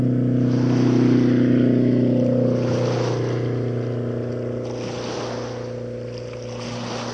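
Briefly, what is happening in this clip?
Motorboat engine idling close by.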